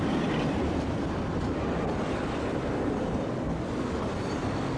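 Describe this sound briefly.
Tosaden streetcar running along its track, a steady noise of wheels and running gear heard from inside the tram.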